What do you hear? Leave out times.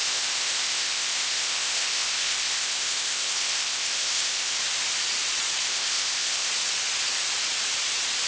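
Steady hiss of recording noise, strongest in the high frequencies, unchanging throughout, with no other sound standing out.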